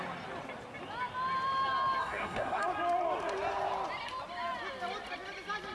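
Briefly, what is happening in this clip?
Several voices shouting and calling out at once during open rugby play.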